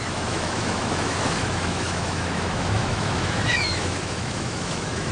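Sea waves washing in a steady rush, with a few short high seagull cries: one just after the start, a pair around three and a half seconds in, and more at the end. A low steady hum runs underneath.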